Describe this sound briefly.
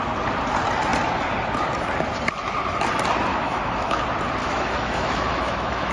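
Busy indoor pickleball hall: a steady din of hall noise with scattered sharp pops of paddles hitting plastic balls on nearby courts.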